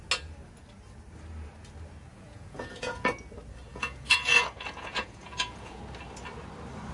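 Metal clinks and knocks as a rusty steel subframe bracket and its bolt are refitted by hand over a newly replaced subframe bushing. One sharp clink right at the start, then scattered clinks from about three seconds in, loudest just past the middle.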